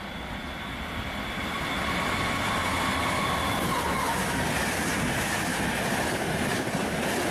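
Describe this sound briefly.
A Eurostar Italia passenger train approaches and runs through the station at speed.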